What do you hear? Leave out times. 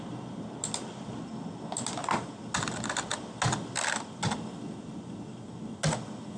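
Computer keyboard keystrokes.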